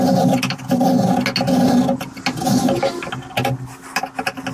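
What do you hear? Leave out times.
Marking gauge scraping along the edge of a hardwood board in several short, light passes, scribing layout lines, with small clicks and knocks between strokes as it is repositioned.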